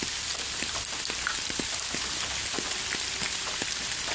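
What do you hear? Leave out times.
Steady rain falling.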